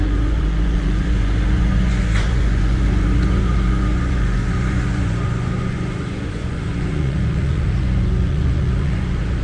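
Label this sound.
truck engine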